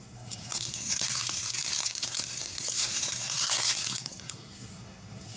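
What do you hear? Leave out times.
Dry, gritty charcoal powder poured from a hand and sifting into a shallow tray of water: a soft hissing patter with small grainy clicks, in separate pours with short pauses.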